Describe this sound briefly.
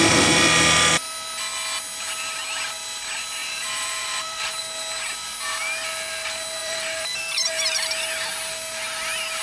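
CNC-converted Sieg mini mill cutting aluminium with a 1/8-inch carbide ball end mill: a steady running tone with motor whines that glide up and down in pitch as the axes trace curves.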